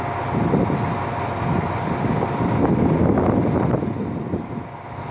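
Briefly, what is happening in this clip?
A diesel-hauled passenger train standing at a station platform with its engine idling: a steady hum carrying two constant tones, with irregular louder rumbling swells over it.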